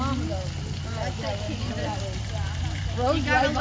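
Indistinct voices of several people, children among them, talking in the background over a steady low hum.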